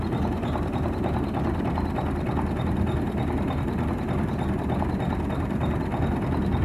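Fiat 480 Special tractor's three-cylinder diesel engine idling steadily.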